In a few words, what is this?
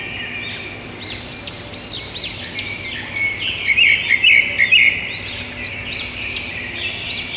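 bird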